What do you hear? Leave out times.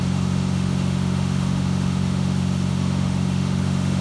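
Small outboard motor on a canoe running steadily at a constant speed, a loud even engine drone with no change in pitch.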